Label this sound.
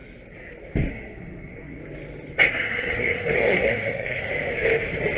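fire hose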